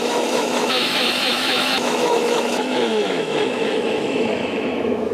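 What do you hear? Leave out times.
Electric mixer grinder running with its jar full of dragon fruit, sugar and milk, blending it into a milkshake.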